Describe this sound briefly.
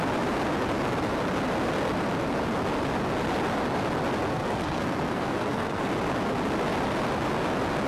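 Steady loud rush of airflow over an action camera mounted on a Multiplex EasyStar RC foam model plane in flight, an even noise with no changes.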